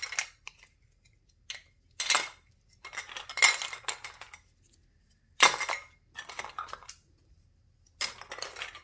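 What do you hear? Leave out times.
Small plastic toy dishes, utensils and doll furniture clattering and clinking against each other as hands rummage through a pile of them.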